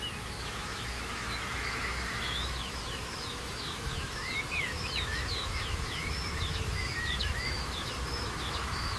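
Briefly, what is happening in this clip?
Several birds singing, many short chirps and trills throughout, over a low steady rumble.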